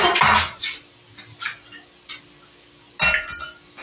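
Kitchen utensils knocking against a pot and the counter: two sharp knocks at the start, a few faint ticks, then a quick run of clinks about three seconds in.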